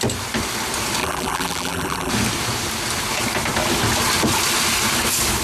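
Gale-force wind and rushing sea around a small sailboat beating to windward in 50-knot gusts, with wind buffeting the microphone. There are a few short knocks in the first second, and the rush swells louder about four seconds in.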